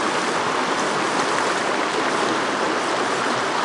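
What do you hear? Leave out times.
River whitewater rapids rushing steadily.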